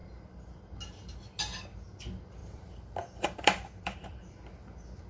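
Scattered clinks and knocks of kitchen utensils against a stainless steel mixing bowl, with sharp ones about one and a half seconds in and a cluster around three and a half seconds in.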